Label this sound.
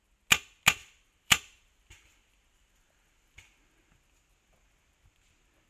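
paintball marker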